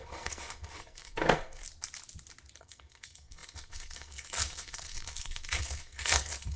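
Clear plastic wrapper on a pack of trading cards crinkling and tearing as it is pulled open by hand, in irregular bursts, with a louder burst about a second in and denser crinkling through the second half before it thins out near the end.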